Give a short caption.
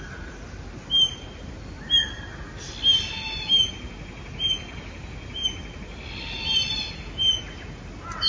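Several forest birds calling faintly.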